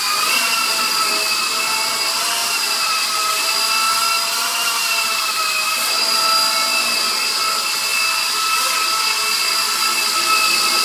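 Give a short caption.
Electric motor and rotors of a Blade 120 SR fixed-pitch sub-micro RC helicopter whining steadily in flight. The pitch wavers up and down as the throttle changes.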